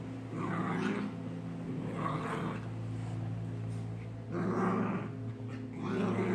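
Dogs play-fighting, growling in short gruff bursts, five in all, roughly every second or two, over a steady low hum.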